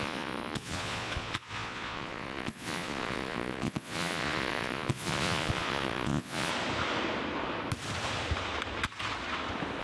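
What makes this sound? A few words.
fireworks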